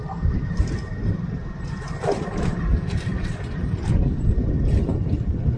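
Motorbike running as it rides slowly along: a low, steady rumble with scattered rattles and clicks.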